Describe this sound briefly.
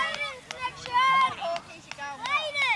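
High-pitched children's voices calling and shouting during a junior rugby league game.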